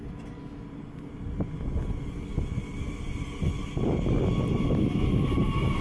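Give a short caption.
DB class 442 (Bombardier Talent 2) electric multiple unit pulling away and passing close by. Its traction motors give several whines that climb steadily in pitch as it accelerates, over heavy wheel and rolling noise.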